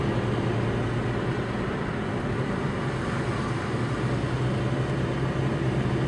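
Steady car cabin noise while driving: engine hum and road noise, heard from inside the car.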